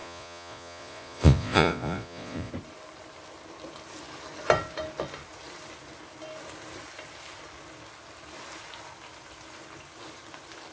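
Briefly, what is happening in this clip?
Julienned carrots sizzling steadily in hot sunflower oil in a kazan with fried beef and onion, stirred with a spatula.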